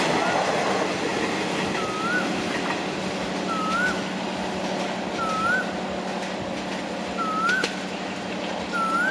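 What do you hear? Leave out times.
Diesel-hauled passenger train pulling away: the rumble and clatter of the coaches' wheels on the rails fades steadily as the last coach passes and the train recedes, leaving a distant steady drone.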